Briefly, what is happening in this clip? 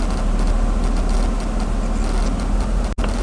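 Inside a car creeping along a wet road.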